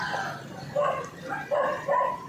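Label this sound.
dog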